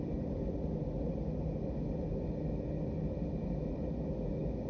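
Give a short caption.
Steady roar of rushing river water.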